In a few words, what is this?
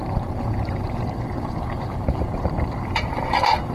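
cooking pot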